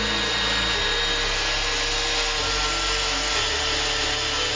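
Hand router with a large straight bit running steadily at full speed as it is slid along a sled jig, planing the end-grain face of a log slice flat.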